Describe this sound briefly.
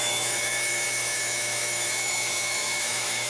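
Table saw ripping a glued-up quartersawn white oak panel to width: a steady motor hum and blade whine.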